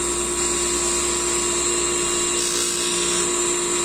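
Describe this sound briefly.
Electric bench polishing motor running steadily with a small steel gun part pressed against its polishing wheel, a constant whine held at several fixed pitches. This is the polishing of the steel ahead of bluing.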